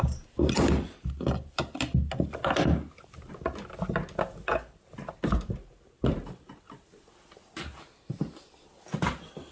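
Irregular clicks, knocks and thunks as an aftermarket side cover is handled and pushed into place over the bar and clutch of a Stihl 461 chainsaw, with a sharp knock about six seconds in.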